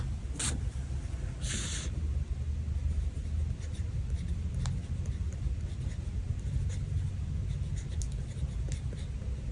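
Pen writing on planner paper, faint and scratchy, with a few light taps at the start and a short rustle of sticker paper just after one and a half seconds in.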